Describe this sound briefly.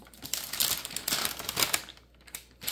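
A shrink-wrapped metal collector chest tin being unwrapped and opened: scattered sharp clicks and knocks from the tin and its latch.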